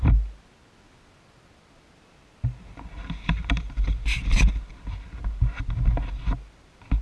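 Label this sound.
motorcycle engine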